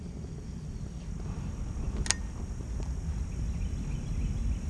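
Lakeside summer ambience: a steady high insect chirring under a low rumble, with one sharp click about two seconds in.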